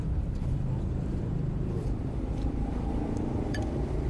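Steady low rumble of street traffic, with a few sharp clinks of chopsticks and spoons against ceramic soup bowls, most of them near the end.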